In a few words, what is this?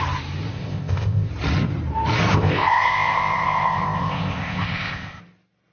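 car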